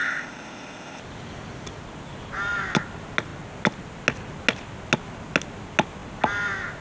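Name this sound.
hatchet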